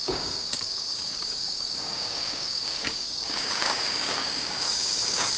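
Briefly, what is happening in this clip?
Steady, high-pitched chorus of insects chirping.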